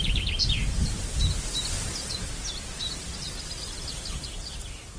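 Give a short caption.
Birds chirping.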